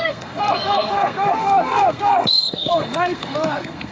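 Spectators shouting excitedly during a flag football play: a rapid run of high-pitched yells, several a second. The sound briefly cuts out about two and a half seconds in, then the yelling resumes.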